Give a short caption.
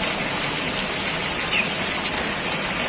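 Steady rain falling, an even, unbroken wash of many small drops with no thunder.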